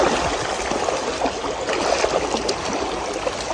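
Shallow river water running steadily over a stony riffle.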